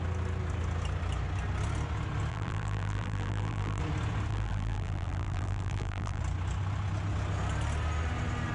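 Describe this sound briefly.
Ursus tractor's diesel engine running steadily under load while pulling a tillage implement through a field.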